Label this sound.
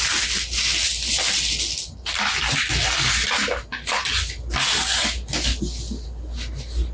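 plastic wrapper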